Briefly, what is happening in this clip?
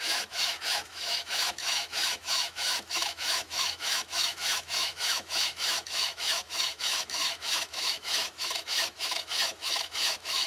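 Wooden-framed bucksaw cutting through a firewood log.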